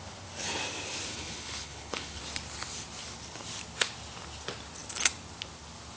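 Soft fabric rustling as a knee-high cotton sock is pulled on over the foot and leg, with scattered small clicks and a faint low hum underneath.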